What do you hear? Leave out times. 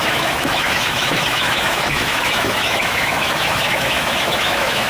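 Steady trickling and splashing of running water, even and unbroken throughout.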